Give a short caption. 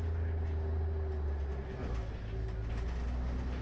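Leyland Titan double-decker bus under way.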